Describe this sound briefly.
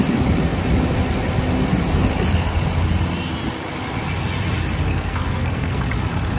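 Riding noise from a loaded touring bicycle on a paved cycle path, with wind rumbling on the microphone.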